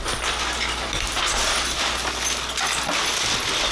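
Rustling and a few light knocks as bags and boxes are carried and handled.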